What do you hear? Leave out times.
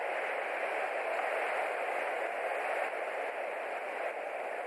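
Steady, even rushing hiss picked up by the nest camera's microphone, unchanging throughout with no distinct events.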